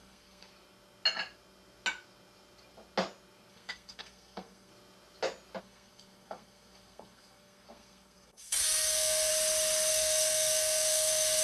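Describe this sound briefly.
A steady mid-pitched tone hangs over knocks and bangs from kitchen cabinet doors and their contents being handled.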